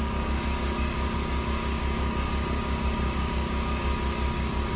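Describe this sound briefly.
Caterpillar C15 diesel engine of a Kenworth T800 semi idling steadily, with an even low pulse and a thin steady whine on top that do not change.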